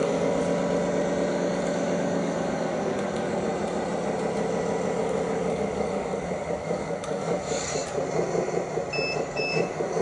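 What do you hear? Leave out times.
Tamiya King Hauler RC dump truck's sound unit playing a diesel truck engine, the revs rising and falling slowly several times as the truck drives.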